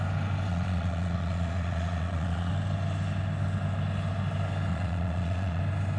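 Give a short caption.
CLAAS combine harvester harvesting ripe rice, its engine and threshing machinery running with a steady, unchanging drone.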